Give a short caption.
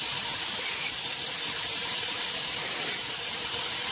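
Belt grinder running with a steel knife blade held freehand against the abrasive belt to grind a bevel, a steady loud hiss.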